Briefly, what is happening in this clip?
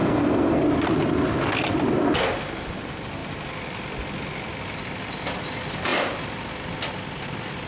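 Folding metal table being carried and set up.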